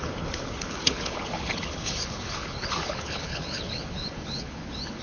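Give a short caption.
Water sloshing as a person wades in shallow water.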